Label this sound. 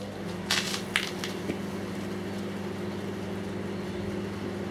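microwave oven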